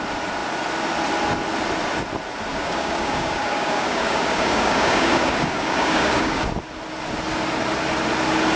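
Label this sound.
crane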